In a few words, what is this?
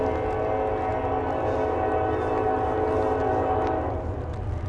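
train horn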